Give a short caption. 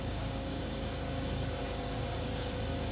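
Steady mechanical hum with a few held tones as the Lockheed F-104S's electric stabilizer trim motor drives the whole horizontal stabilizer, with the aircraft on hydraulic and electric ground power. The hum grows slightly louder over the stretch.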